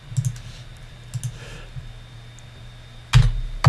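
Computer mouse clicks and keyboard keystrokes: a few faint clicks, then two sharper, louder clicks near the end.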